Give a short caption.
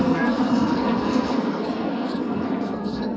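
Jet aircraft passing overhead.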